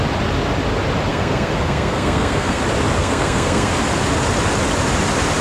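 Steady rush of water from a waterfall cascading down the gorge stream.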